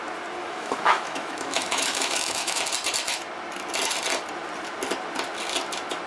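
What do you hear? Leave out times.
The tip of a screwdriver picking and scraping at the cracked back glass of an iPhone 5, with irregular sharp clicks and ticks as glass chips break away.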